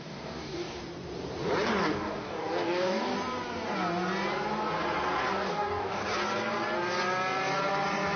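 Race car engine revving and accelerating. Its pitch dips and climbs back about one and a half seconds in, like a car sweeping past, then rises steadily as it pulls through the gears.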